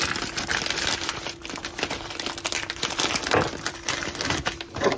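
Irregular crinkling and crackling of food packaging being handled as pepperoni slices are taken out and laid on the sliders, over a faint steady hum.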